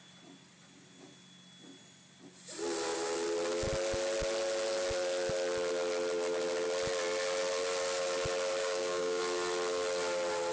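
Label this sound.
steam locomotive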